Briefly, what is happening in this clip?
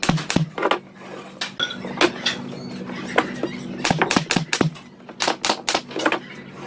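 Curved wooden pieces knocking and clacking on a wooden workbench as they are set down and fitted together into a ring.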